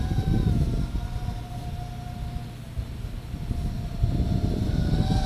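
Walkera Rodeo 110 mini FPV racing quadcopter flying overhead: its small brushless motors and tri-blade props give a steady high whine that dips slightly in pitch about half a second in and rises a little near the end, over a low rumble.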